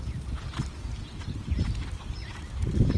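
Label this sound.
horse hooves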